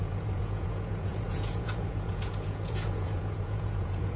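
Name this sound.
hum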